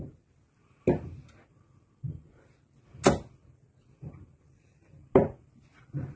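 Three darts striking a Winmau Blade 5 bristle dartboard, each a sharp thud, about two seconds apart, with fainter knocks in between.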